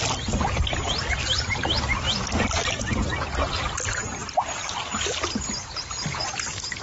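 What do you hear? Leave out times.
Kayak paddle strokes dipping and dripping in the water, soft and irregular, with faint high bird chirps now and then.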